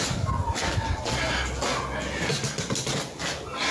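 Handling noise from a phone camera being carried and repositioned: irregular knocks, clicks and rustling, with a low rumble in the middle.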